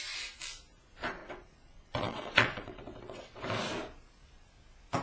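Clear acrylic printer parts and an aluminium box-type linear slider block being handled and fitted together on a wooden table: a handful of short rubs and clacks, the sharpest about two seconds in.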